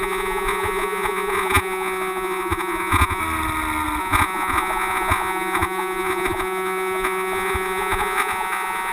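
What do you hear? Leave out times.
Yamaha R6 race bike's 600 cc inline-four engine at speed on track. The revs sag slowly through long corners and climb again on the exits.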